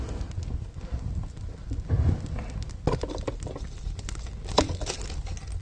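Newly lit fire of wood shavings and kindling burning in a grate, with scattered crackles and one sharp pop about four and a half seconds in. A dull thump comes right at the start.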